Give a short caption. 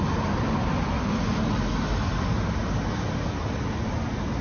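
Steady city road traffic: a continuous wash of cars and other vehicles passing on a busy street.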